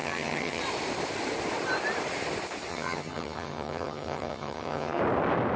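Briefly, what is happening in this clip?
Ocean surf washing onto the beach, with wind rushing across the microphone.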